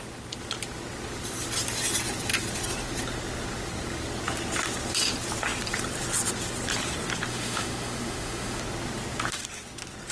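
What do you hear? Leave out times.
Hard plastic model-kit sprue of Chieftain tank parts being handled, giving scattered light clicks and taps, over a steady low hum.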